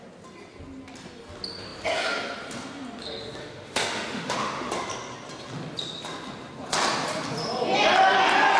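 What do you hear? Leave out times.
Badminton rally in a large, echoing hall.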